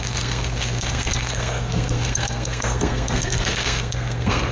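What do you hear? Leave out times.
Great Dane puppy mouthing and tugging a plush toy: soft scattered crinkles, rustles and small clicks over a steady low hum.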